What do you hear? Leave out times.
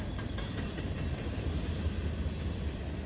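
Freight train cars rolling past close by: a steady rumble of steel wheels on the rails, with the clicking of wheels over rail joints.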